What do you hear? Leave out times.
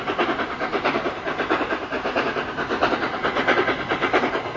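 LNER Gresley A3 Pacific 60103 Flying Scotsman working a train under steam, its three-cylinder exhaust beating rapidly.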